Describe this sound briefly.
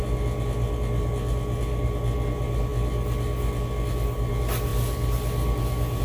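Steady electric motor hum with several steady tones.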